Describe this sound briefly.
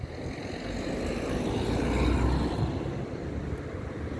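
Outdoor street traffic noise.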